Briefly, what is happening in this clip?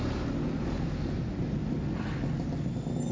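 Street traffic noise: engines of nearby motor vehicles running, a steady low rumble.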